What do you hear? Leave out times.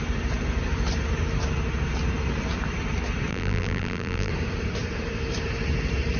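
Double-decker bus engines running close by amid street traffic.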